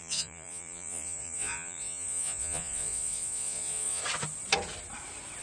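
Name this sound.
spanner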